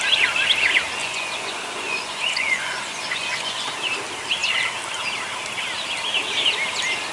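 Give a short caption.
A songbird dawn chorus: many birds singing at once, with overlapping chirps, whistles and rapid trills.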